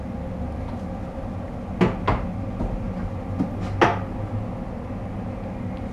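A few sharp knocks: two close together a little over one and a half seconds in and a louder one about three and a half seconds in, over a steady low hum.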